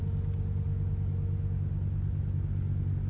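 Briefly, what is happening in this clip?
Trackless MT6 tractor's engine running steadily under load while its front snowblower throws snow, with a rushing noise from the blower. It grows louder as the machine drives up close and passes.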